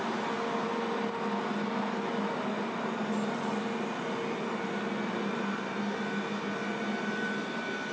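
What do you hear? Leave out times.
Steady mechanical drone with a constant low hum, unchanging throughout.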